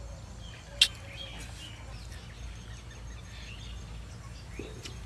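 Birds chirping faintly over a low steady rumble, with one sharp click about a second in.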